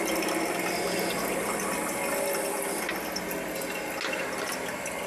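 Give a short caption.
Filtered creek water trickling from a hanging homemade bottle filter into a metal cup, filling it.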